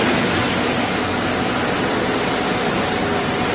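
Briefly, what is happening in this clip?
Steady din of a meat-processing plant's machinery and ventilation: an even hiss-like noise with a few faint steady hums and occasional faint knocks.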